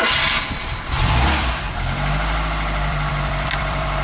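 VW Golf Mk2's four-cylinder engine cranked on the starter and firing up, picking up briefly as it catches, then settling into a steady idle. One short click about three and a half seconds in.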